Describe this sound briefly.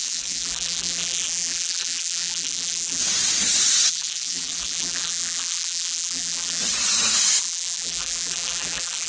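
Isle of Man Railway Beyer Peacock steam tank locomotive running in with its cylinder drain cocks open, hissing steam steadily.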